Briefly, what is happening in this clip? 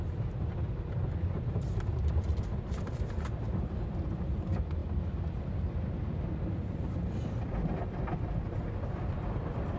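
Automatic tunnel car wash heard from inside the car.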